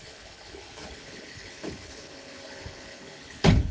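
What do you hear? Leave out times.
A stainless steel lever latch on a boat being worked by hand.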